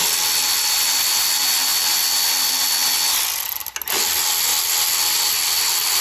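Power drill spinning a 5/16-inch deep socket to back out the carburetor mounting studs: two steady whirring runs of about three seconds each, one per stud, with a short pause just before halfway.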